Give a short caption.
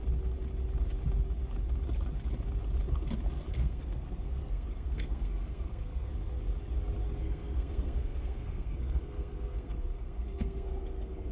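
Vehicle driving slowly over a rough, rocky dirt track, heard from inside the cab: a steady, heavy low rumble with a few small clicks and knocks.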